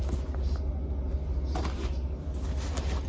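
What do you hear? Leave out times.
Zippers on mesh packing cubes and a soft suitcase being drawn open and shut, with fabric rustling as clothes are handled, in short irregular strokes over a low steady hum.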